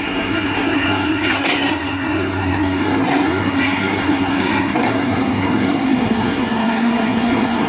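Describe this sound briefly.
Diesel engines of a Hitachi excavator and a Massey Ferguson tractor running steadily.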